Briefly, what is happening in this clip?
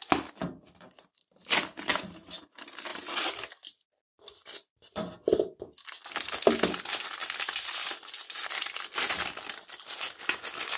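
Foil and plastic packaging crinkling and tearing in short bursts as a paprika chip canister is opened and its plastic tray of chips is pulled from the foil bag.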